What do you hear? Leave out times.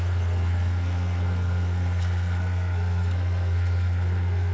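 Komatsu D37P crawler bulldozer's diesel engine running steadily at working speed.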